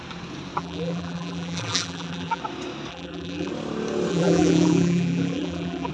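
A motor vehicle's engine running, growing louder to a peak about four and a half seconds in and then fading, as if passing by.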